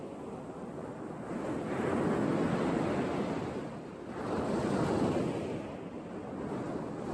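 Surf washing onto the beach, a steady rush that swells louder twice, once about one and a half seconds in and again around the middle.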